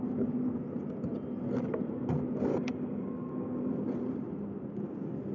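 Steady low rumble with a faint constant hum, broken by a few light knocks and clicks about half a second, one and a half and two and a half seconds in.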